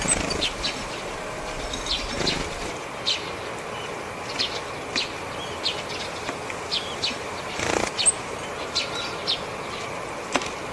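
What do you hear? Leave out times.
Japanese tits flying in and out close by, with wingbeats as they land and take off, and their short calls. Eurasian tree sparrows chirp and a brown-eared bulbul gives high piping calls in the background.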